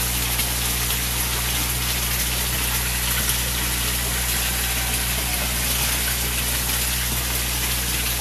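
Koi pond pump running with a steady low hum, over a constant rush of moving, splashing water in the pond.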